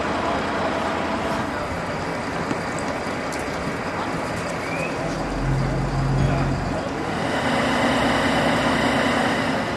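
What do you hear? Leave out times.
Street sound at a car fire scene: a fire engine's motor running steadily.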